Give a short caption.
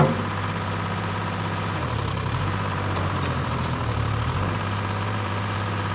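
Dynahoe 160 backhoe's engine running steadily while the boom and bucket dig.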